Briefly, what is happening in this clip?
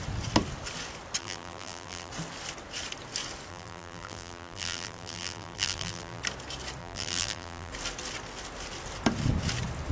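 Hand rubbing wet, gritty pond silt across a metal sieve screen: a run of crackling scrapes and small clicks.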